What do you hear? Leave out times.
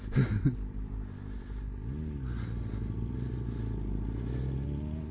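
Kawasaki ZX9R's inline-four engine running under way.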